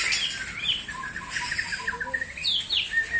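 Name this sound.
bird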